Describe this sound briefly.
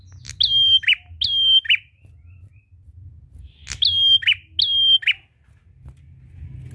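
Caged ashy tailorbird (prenjak) singing.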